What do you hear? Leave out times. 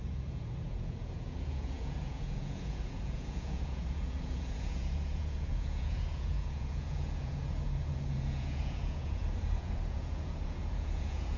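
Low, steady road and engine rumble of a car as heard from inside the cabin while driving in traffic.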